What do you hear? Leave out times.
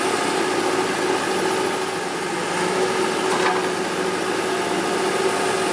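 An engine idling steadily, a constant hum with no change in speed.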